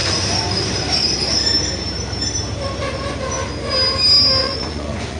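Passenger train's steel wheels squealing high-pitched as the coaches roll slowly past over a low rumble, with a louder swell about four seconds in. The train is braking to a stop.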